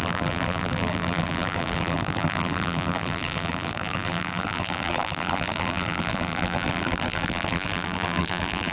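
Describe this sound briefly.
2007 Chevrolet Silverado 3500HD's gas 6.0L V8 idling steadily.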